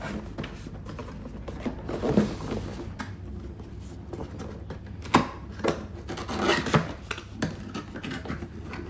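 Cardboard product box handled and its end flap pulled open by hand: irregular scrapes and rustles of cardboard with scattered sharp clicks, the sharpest about five seconds in.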